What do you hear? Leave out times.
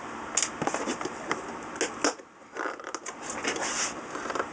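A cardboard Priority Mail shipping box being handled and worked at to get it open: scraping and rustling cardboard with scattered sharp clicks and taps.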